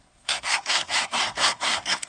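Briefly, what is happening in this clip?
Wooden bucksaw cutting through a branch in three bouts of fast back-and-forth strokes.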